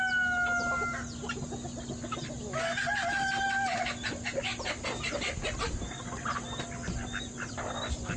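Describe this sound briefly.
A flock of chickens clucking and calling as they forage.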